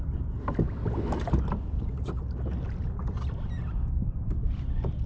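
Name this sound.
wind and water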